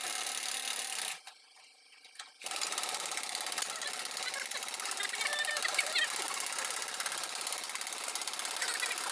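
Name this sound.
machine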